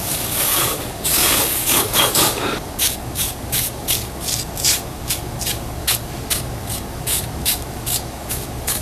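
Thin gold leaf crinkling as hands press it onto the chicken, then a soft brush dabbing the leaf down in quick light strokes, about two to three a second.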